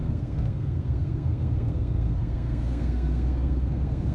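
Loud, steady low rumble of an ambulance van's engine and road noise, heard from inside the rear compartment while it drives.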